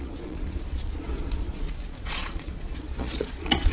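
Close-miked chewing of a mouthful of seaweed-wrapped fried instant noodles and kimchi. There is a short crackly burst a little past the middle and a few sharp clicks near the end.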